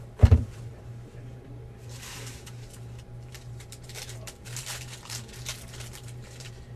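A box of trading cards is set down on a table with a thump about half a second in. Foil-wrapped card packs are then handled, giving a faint crinkling and many small clicks that grow busier in the second half. A steady low hum runs underneath.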